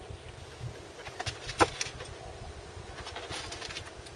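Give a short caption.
Scattered light clicks and rustles of hand sowing: sugar beet seeds picked from a clear plastic container and set into the cells of a plastic seed tray.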